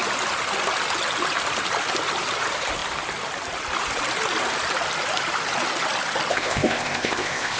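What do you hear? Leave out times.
Kościeliski Potok, a Tatra mountain stream, rushing and splashing over boulders.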